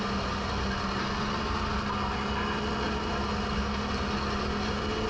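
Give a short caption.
Snowmobile engine running at trail speed.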